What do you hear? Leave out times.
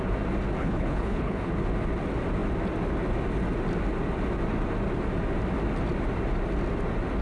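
A car driving at steady speed, heard from inside the vehicle: a continuous low rumble of road and engine noise.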